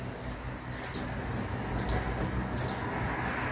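A few faint mouse-button clicks, spread about a second apart, over a low steady hum.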